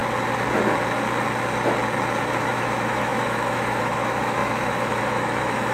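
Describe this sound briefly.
Handheld gas torch burning with a steady rushing hiss, with faint small ticks now and then.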